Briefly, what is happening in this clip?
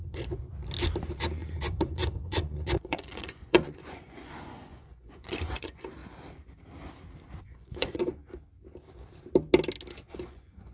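Hand ratchet clicking in irregular runs as bolts are run down and tightened, mixed with scraping and rubbing against the floor carpet and a low handling rumble.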